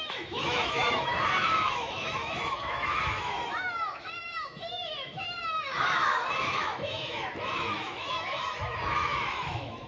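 A group of children shouting and cheering together, many voices at once, with several high whoops that rise and fall about three and a half to five and a half seconds in.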